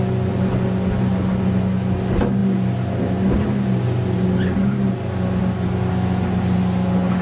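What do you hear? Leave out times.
Yamaha F100 four-stroke outboard running steadily at high speed, heard from on board, with a few sharp thumps from the hull hitting the chop.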